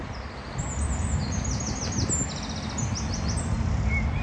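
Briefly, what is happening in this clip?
Small songbirds singing in repeated phrases of quick high trills and chirps over a steady low rumble.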